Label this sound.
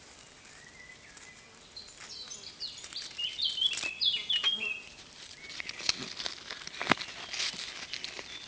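songbird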